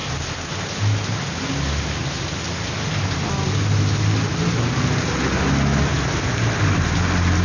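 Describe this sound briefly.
Heavy rain pouring steadily, an even hiss.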